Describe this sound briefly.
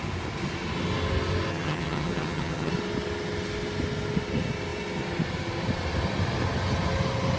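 Diesel farm machinery running steadily.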